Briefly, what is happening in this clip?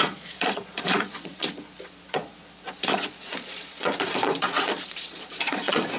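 Small, irregular metal clicks and ticks of a spanner turning the brake-rod bottle screw (turnbuckle) to loosen the brake tension.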